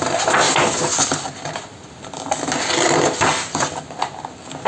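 Paper rustling as a page of a paperback colouring book is turned and smoothed flat by hand, in two bouts: about half a second in and about three seconds in.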